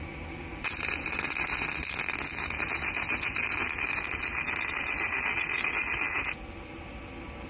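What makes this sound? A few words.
welding arc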